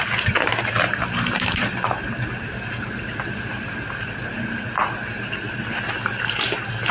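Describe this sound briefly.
Dumbo catfish feeding at the water surface in a tank.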